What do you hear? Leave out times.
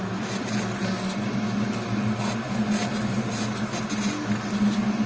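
Voron 3D printer running a print: a steady mechanical hum of its fans and stepper motors, with a low buzzing tone that fades and returns as the toolhead moves, and faint ticks.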